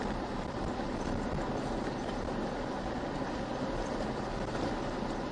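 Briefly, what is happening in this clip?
A vehicle driving steadily along a gravel and sand track: a continuous rumble of tyres on gravel mixed with engine noise, heard from inside the cabin.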